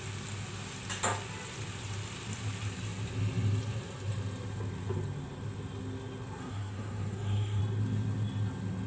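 Chicken pieces frying in oil and butter in a non-stick pan, a steady sizzle. One knock about a second in, and a glass lid goes on over the pan a few seconds in.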